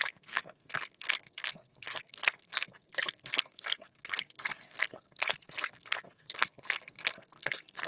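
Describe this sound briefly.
A pug lapping water with its tongue.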